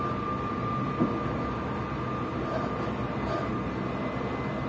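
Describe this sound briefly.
Inside an electric passenger train running at speed: a steady rumble of wheels on the rails with a constant high-pitched whine, and a couple of sharp knocks from the track.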